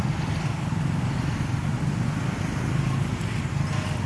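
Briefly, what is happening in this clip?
Steady low rumble of background noise, even throughout, with no distinct calls or impacts standing out.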